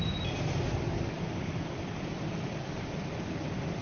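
Steady low rumble of street background noise, like passing traffic.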